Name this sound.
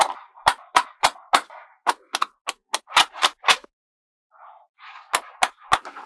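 magnetic balls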